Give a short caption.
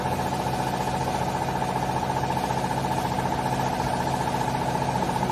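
Hydraulic power unit of a vertical clothes baler running.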